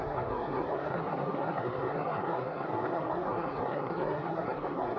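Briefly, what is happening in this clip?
Steady in-flight cockpit noise of a Colomban Cri-Cri jet: an even rush of airflow with several steady engine tones beneath it, unchanging throughout.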